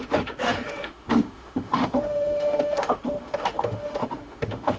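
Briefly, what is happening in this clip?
A few scattered sharp clicks.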